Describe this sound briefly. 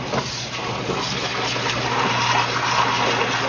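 Tap water running into a metal colander of boiled somen noodles as hands rub and rinse them, with scattered small knocks and splashes from the handling. The rinse washes the surface starch off the noodles.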